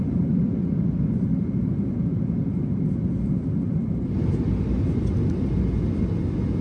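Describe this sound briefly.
Steady low rumble inside the cabin of a Boeing 777-200ER in flight, from its engines and the airflow around it. Its tone shifts slightly a few times.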